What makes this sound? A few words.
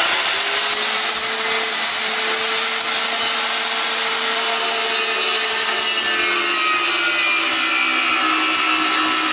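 tile cutter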